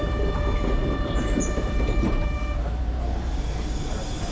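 Kyoto subway train rumbling, with a steady buzzing tone over it that sounds for about three seconds and then cuts off.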